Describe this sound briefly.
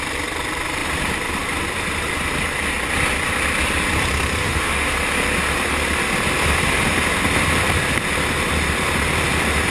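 Four-stroke kart engine running steadily under throttle on a lap, heard from on board the kart.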